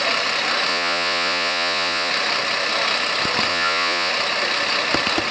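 Iveco Eurocargo fire engine's diesel engine idling, a steady even drone, with a few faint knocks near the end.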